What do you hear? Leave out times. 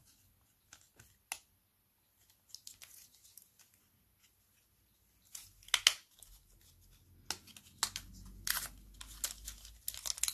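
Sharp plastic clicks and crackles, like adhesive peeling, as a Samsung Galaxy A50's display and plastic frame are handled and pressed by hand, with two stretches of low rubbing handling noise.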